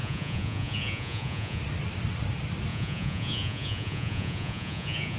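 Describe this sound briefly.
Outdoor ambience: a steady high-pitched insect drone, with short bird chirps several times, over a low steady rumble.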